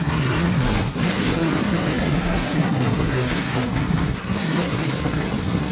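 A large explosion on a film soundtrack: it starts suddenly, then rumbles on as dense noise for several seconds before dying down near the end.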